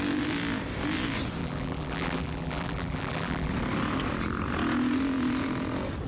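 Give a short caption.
Dirt bike engine running hard under the rider, its revs repeatedly rising and falling.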